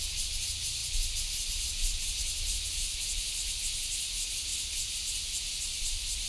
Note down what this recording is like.
Cicadas sound, Crowing sound, In the cemetery